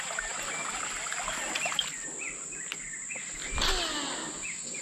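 Insects droning steadily at a single high pitch over a faint rustle. Two sharp clicks come about two and three seconds in, and a brief louder swish a little under four seconds in.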